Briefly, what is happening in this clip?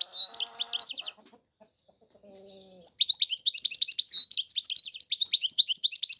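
European goldfinch singing: about six phrases of rapid, rattling trilled twitter.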